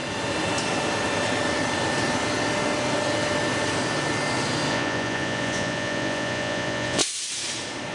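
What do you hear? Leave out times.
Soft plastic fishing lure injection machine running: a steady mechanical hum with a faint whine, broken by two short gaps.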